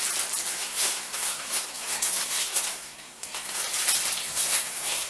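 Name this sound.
plastic bag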